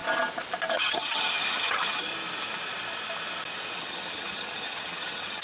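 Meat patties sizzling in a frying pan: a steady hiss that turns into denser crackling about five and a half seconds in, with a sharp knock at the start and another about a second in.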